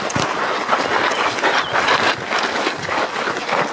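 Footsteps crunching on a dry, sandy dirt track: a steady walking pace of about two to three steps a second.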